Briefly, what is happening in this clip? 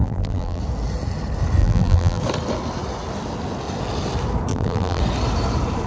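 Amewi Gallop 2 RC crawler's electric motor and gears whining steadily as it climbs a dirt slope.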